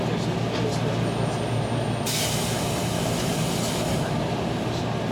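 Nishitetsu electric train standing at a station platform, heard from inside the car: a steady low hum of its onboard equipment, with a hiss of compressed air lasting about two seconds from a little past one and a half seconds in.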